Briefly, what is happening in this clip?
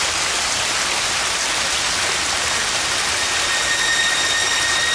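Steady rushing water, a stream or waterfall running through the forest.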